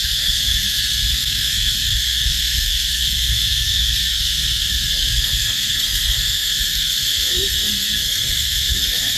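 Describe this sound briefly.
A steady chorus of insects in the forest: a continuous high-pitched buzz that never breaks, over a faint low rumble.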